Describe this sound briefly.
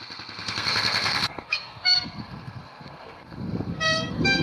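Horn of a miniature ride-on diesel-outline locomotive sounding over and over: quick short toots that alternate between two notes, with a few longer blasts among them. Stretches of rushing noise with no pitch fall between the toots.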